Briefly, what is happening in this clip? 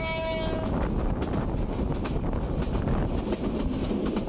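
Karotoa Express passenger train running, heard from aboard: a steady rumble of wheels on the rails.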